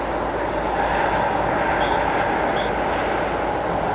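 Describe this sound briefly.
Outdoor ambience.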